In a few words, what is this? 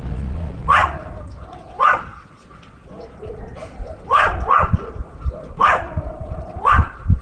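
dog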